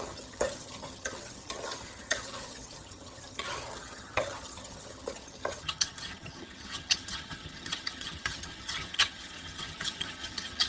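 Thick pickle masala sizzling in oil in a nonstick pot while a wooden spatula stirs and scrapes through it, with scattered sharp pops that come more often in the second half. The masala is cooking down to the point where the oil separates.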